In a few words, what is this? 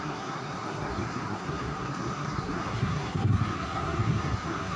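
background hum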